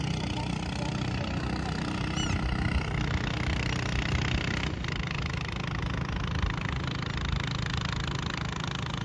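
Steady low outdoor rumble with a hiss over it, even throughout, with a couple of faint high chirps about two and a half seconds in.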